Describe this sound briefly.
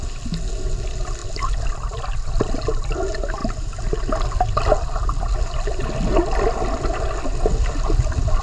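Muffled rushing and gurgling of water as heard by a microphone underwater, over a steady low rumble, with irregular swishes that come and go.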